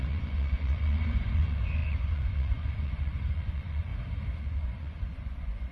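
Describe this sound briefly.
Jet engines of an Air India Airbus A319 at takeoff power, heard from across the airfield.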